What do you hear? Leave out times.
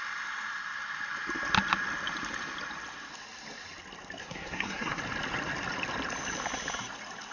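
Scuba diver breathing through a regulator, heard underwater through the camera housing: irregular rounds of bubbling exhaust.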